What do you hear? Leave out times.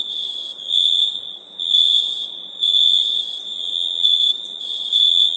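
Insects trilling: one shrill, continuous high note that swells and eases in uneven pulses.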